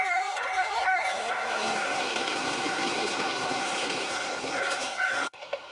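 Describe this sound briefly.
Railway level-crossing warning bell ringing in steady, rapid, even strokes while a Kanto Railway Joso Line diesel railcar approaches and passes.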